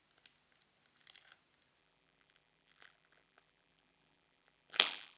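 Shattered touch glass of an iPad mini 2 being pried and peeled off its adhesive with a plastic pry tool: a few faint crackles and scrapes, then one sudden loud crunch about four and a half seconds in.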